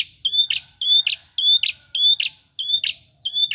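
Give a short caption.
A caged tailorbird calling with loud, high, clipped chirps.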